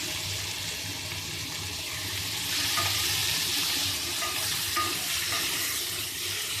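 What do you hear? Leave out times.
Soaked chickpeas and dried peas sizzling in hot oil and tomato-onion masala in a non-stick pan.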